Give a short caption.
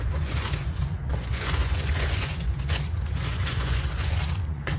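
Tissue paper rustling and crinkling as it is unfolded inside a cardboard gift box, with light knocks and scrapes from the box and a card being handled. A steady low hum runs underneath.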